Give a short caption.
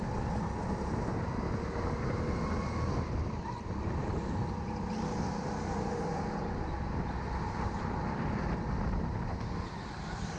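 Go-kart motor running flat out on the kart being driven, its pitch rising and falling again and again as it speeds up and slows.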